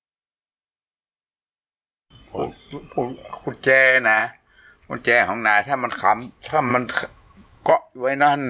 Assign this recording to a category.
Speech > Solo speech